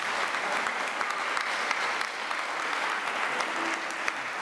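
Audience applauding: many people clapping in a dense, steady patter that keeps an even level throughout.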